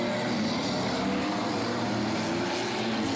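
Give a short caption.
Several small cars' engines running hard on a dirt track at once, loud, their pitches rising and falling over each other as they rev.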